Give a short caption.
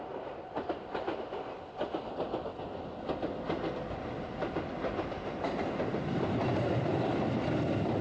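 A JR West 221 series six-car electric train passing, its wheels clacking over the rail joints.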